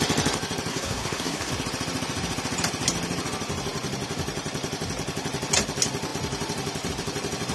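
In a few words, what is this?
motorcycle engine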